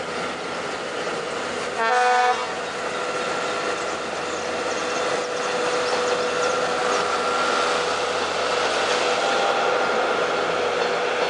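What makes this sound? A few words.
diesel railcar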